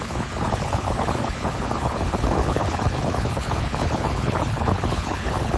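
Wind buffeting the microphone over rushing water on a fast boat ride at sea, a loud, steady rumble that churns without a break.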